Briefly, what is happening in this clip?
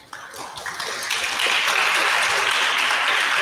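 Audience applauding.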